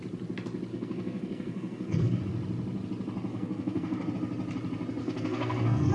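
A vehicle engine idling with a low, fast, even pulsing. There is a sudden hit about two seconds in, and the engine swells louder near the end.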